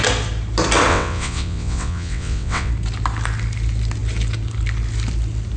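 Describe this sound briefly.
Slime being pushed out of a plastic palette tray and worked onto foam beads in a glass dish.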